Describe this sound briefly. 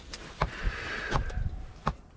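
Irregular sharp clicks and knocks of metal pots and utensils being handled beside a wood fire.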